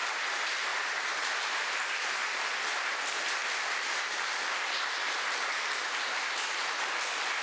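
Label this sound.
applause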